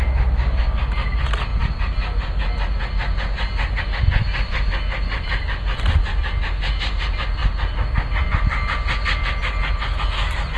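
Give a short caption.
Union Pacific 844, a 4-8-4 steam locomotive, approaching at speed with its train.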